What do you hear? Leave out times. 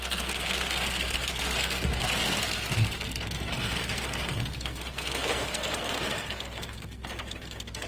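Hail pelting a car's roof and windscreen, heard from inside the car as a dense, steady patter.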